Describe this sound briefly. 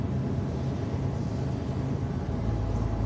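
Steady low drone of a truck's engine and road noise heard from inside the cab while driving.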